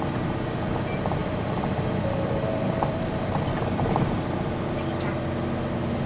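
Nissan Diesel Space Runner bus diesel engine heard from inside the cabin. A loud drone drops to a quieter, idle-like hum at the start. A few light clicks and brief faint tones come over it.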